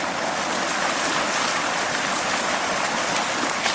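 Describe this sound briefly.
Flash-flood water rushing through a normally dry desert canyon.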